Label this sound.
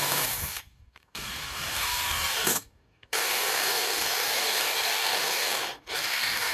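power tools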